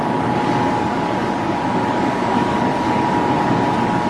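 Steady rush of fast river water flowing below a dam, with a steady high-pitched whine running through it.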